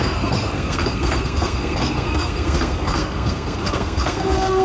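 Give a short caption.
Vande Bharat Express electric train coaches passing close by at speed, with a steady rumble and rapid clickety-clack of wheels over rail joints.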